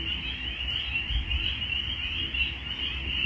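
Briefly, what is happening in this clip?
Chorus of spring peepers: many high, short peeps overlapping into a steady shrill chorus.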